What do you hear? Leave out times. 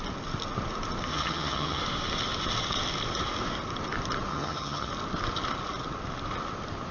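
Bicycle rolling along a rough, patched lane.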